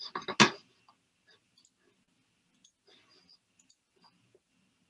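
A few short clicks in quick succession about half a second in, then near silence.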